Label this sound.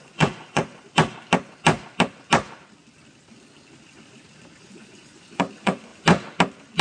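wood striking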